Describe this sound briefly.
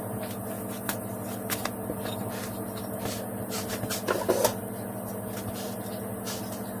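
A steady low hum with scattered small clicks and knocks of hands handling the sandwich and pita bread.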